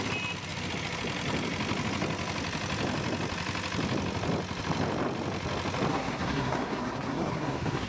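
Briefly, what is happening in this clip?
Royal Enfield Bullet's Lombardini 325 cc single-cylinder diesel engine running on the move, a steady rapid knocking mixed with traffic noise. A vehicle horn honks briefly late on.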